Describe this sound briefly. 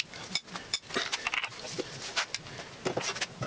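Scattered metallic clicks and clinks of a wrench, rod caps and connecting-rod parts being handled on the crankshaft of a stripped 5.3L V8 engine block.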